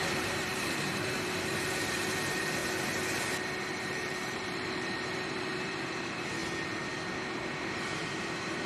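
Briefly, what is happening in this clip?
Bottling-line machinery and tabletop chain conveyors running: a steady mechanical din with a few constant hums.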